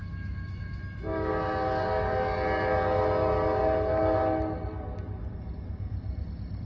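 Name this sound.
train horn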